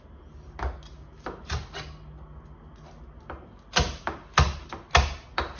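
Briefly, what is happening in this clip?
Chef's knife chopping fried pork belly on a plastic cutting board: a few scattered knocks.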